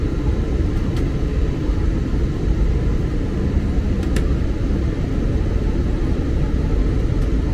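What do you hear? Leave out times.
Airliner cabin noise heard from a window seat on approach.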